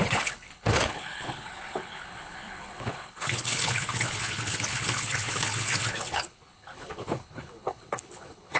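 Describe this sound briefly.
Knocks of a heavy granite mortar being handled on a steel sink's cutting board.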